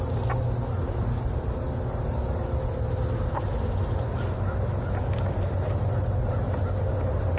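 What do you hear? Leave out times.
Insects chirring in a steady, high, continuous trill, with a low hum underneath and a few faint clicks.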